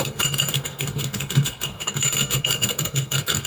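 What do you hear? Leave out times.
Metal coil whisk beating an egg in a glass bowl.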